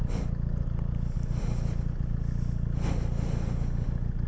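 Benelli 302R's 300 cc parallel-twin engine idling steadily while the bike stands, with a few brief rushes of noise over it.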